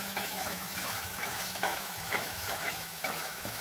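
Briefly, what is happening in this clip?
Ground chilli masala paste with onions and green chillies sizzling in hot oil in a black chatti, stirred with a ladle that scrapes against the pot now and then.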